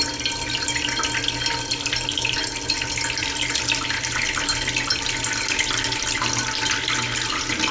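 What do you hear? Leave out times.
Steady water sound with many small drips and splashes, like water running or moving in a sink or pot.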